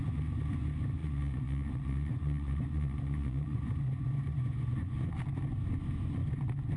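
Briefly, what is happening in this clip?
Extra 300 aerobatic plane's six-cylinder piston engine and propeller running steadily in flight, a loud, even roar heard from inside the cockpit, mixed with rushing air.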